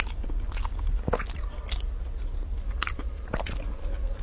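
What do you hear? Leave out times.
Close-miked eating sounds of someone biting and chewing soft mung bean cakes: irregular wet clicks and smacks, over a steady low hum.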